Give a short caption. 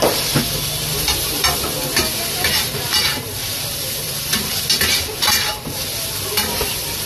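Two metal spatulas clacking and scraping on a large flat griddle as egg chow mein noodles are tossed and stir-fried, with irregular sharp strikes over a steady sizzle.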